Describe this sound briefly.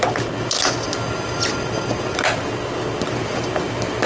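Irregular hard plastic clicks and clacks from a Paw Hide puzzle toy as a poodle puppy noses and paws at its lids.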